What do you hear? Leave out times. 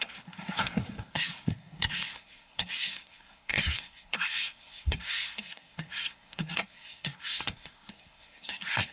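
Snow being cleared off a folding solar panel and boots crunching in deep snow: irregular scrapes, crunches and knocks.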